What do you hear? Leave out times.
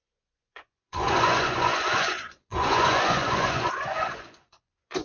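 Merritt sewing machine driven by an add-on electric motor, stitching a side seam through layered denim.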